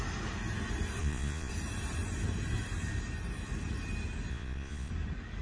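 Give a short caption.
Double-stack intermodal freight train's wheels rumbling and clattering on the rails as its well cars roll away.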